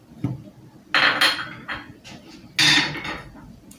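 Small bowls and a cooking pot clinking and knocking on a kitchen counter as ingredients are tipped into the pot: a few separate clatters, the loudest nearly three seconds in.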